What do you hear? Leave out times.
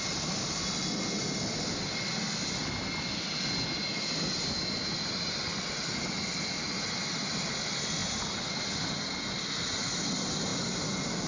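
Air ambulance helicopter running close by, a steady loud rotor chop over engine and turbine noise.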